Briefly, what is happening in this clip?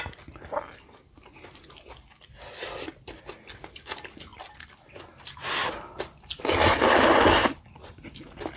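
Close-up eating of jjapaghetti black-bean noodles: wet chewing with many small clicks.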